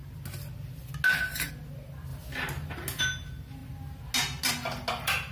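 Metal kitchen utensils and vessels clinking and clattering. There is a sharp, ringing clink about a second in, a lighter ringing clink around two and a half seconds in, then a short run of clattering knocks near the end.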